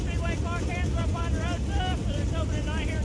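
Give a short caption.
Dirt late model race car engines running together in a pack, a steady low rumble.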